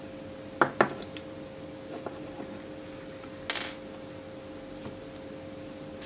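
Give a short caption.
A small homemade circuit board handled on a wooden tabletop.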